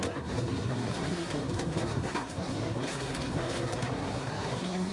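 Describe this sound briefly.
Rally car engine heard from inside the cockpit, revving hard, its pitch rising and dropping with gear changes and lifts off the throttle. Scattered knocks and rattles come through as it runs over loose gravel.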